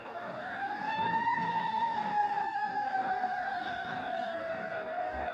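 A siren wailing: one long tone that rises for about a second, then falls slowly over the next few seconds.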